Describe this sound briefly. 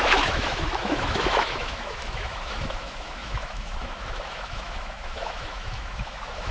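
Wind buffeting the microphone with a steady low rumble, over splashing and rushing of shallow stream water.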